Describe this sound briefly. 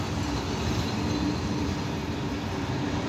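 Passenger train coaches rolling past on the rails: a steady wheel-and-rail rumble.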